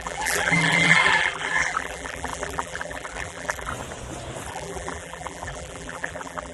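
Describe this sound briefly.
Coconut milk poured from a carton in a thin stream into a wok of simmering wild boar rendang, with a quiet bubbling and crackle from the pan.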